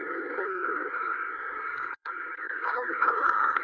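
Radio-like sound squeezed into a narrow band: a steady hiss with faint steady tones. It cuts out for an instant about two seconds in, grows louder and more uneven near the end, then stops suddenly.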